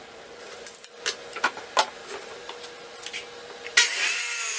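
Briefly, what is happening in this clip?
Light knocks and clicks of the board and tools being handled.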